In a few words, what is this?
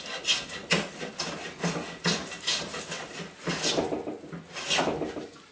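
wood rasping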